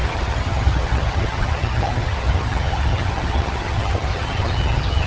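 Steady rush of flowing river water, with a low, buffeting wind rumble on the microphone.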